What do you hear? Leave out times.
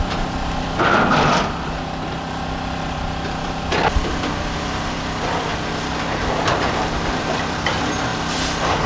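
Heavy diesel demolition machinery, a hydraulic excavator among it, running steadily, with repeated cracks and crashes of splintering timber and falling debris as a wood-framed building is torn down.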